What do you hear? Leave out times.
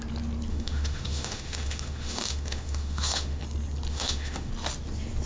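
Close-miked eating sounds: irregular crisp crunches and chewing of a mouthful of fresh herb leaves with raw salmon sashimi.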